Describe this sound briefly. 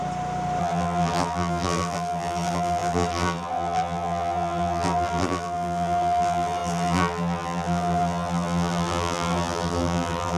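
A firewood processor with a Honda iGX700 V-twin engine running steadily under load, with a continuous whine over the engine hum. Split firewood knocks and clatters as pieces tumble off the conveyor into a metal hopper.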